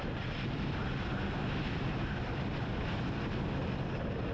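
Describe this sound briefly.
Gravity Group Timberliner train running fast over the wooden coaster track, a loud steady rumble and rattle of the wheels, with heavy wind noise on the front-row camera.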